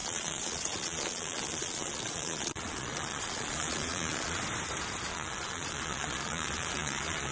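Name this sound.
rain and floodwater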